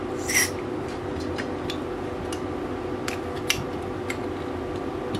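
An aerosol spray can with a straw nozzle gives two short sprays onto stripped airsoft pistol parts, one right at the start and one about half a second in. Light clicks and taps of small plastic and metal parts being handled follow.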